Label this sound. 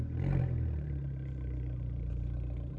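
car engine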